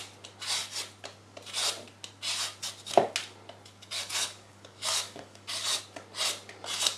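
Vegetable peeler scraping the skin off a potato in short, even strokes, about two a second.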